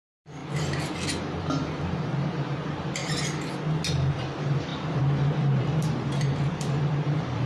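Scattered clinks and taps of metal against a stainless steel cooking pot as oil is added, over a steady low hum.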